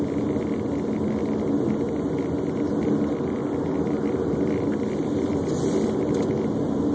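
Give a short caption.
Steady in-car engine and road noise of a car driving along a highway.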